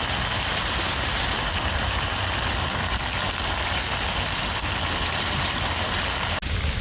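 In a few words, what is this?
frying oil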